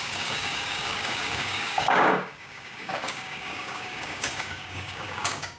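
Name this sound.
bowling alley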